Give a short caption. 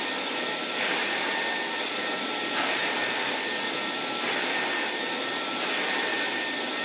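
Hoover C2818 commercial tub vacuum cleaner with a 1000 W motor running steadily as its floor tool is pushed back and forth over carpet. It gives a constant rush of air with a fixed high whine, and the sound swells slightly with each stroke of the floor tool.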